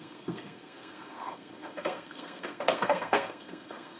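Breaded smelt frying in an electric deep fryer: the oil sizzles steadily, with a few clinks and knocks from the wire fry basket and pans, the loudest about three seconds in.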